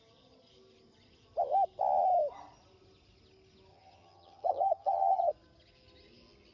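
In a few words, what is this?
dove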